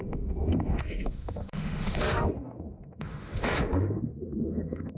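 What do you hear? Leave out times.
A spear pole plunging into the water.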